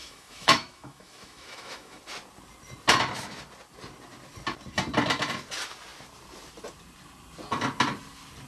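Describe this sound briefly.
Scattered light clicks and knocks of metal being handled at the side of a small sheet-metal tabletop pizza oven as the oven-mitted hand works its solid-fuel holder.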